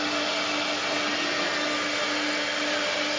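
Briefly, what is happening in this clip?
Multi-spindle CNC router cutting particleboard: a steady high spindle whine over the hiss of the bit routing through the board.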